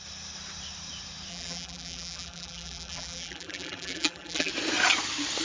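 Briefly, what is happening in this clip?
Spicy mutton curry sizzling in a metal handi while a steel ladle stirs it and scrapes against the pot.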